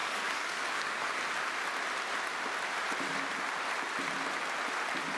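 A large audience applauding steadily in a big arena: dense, even clapping that holds at one level throughout.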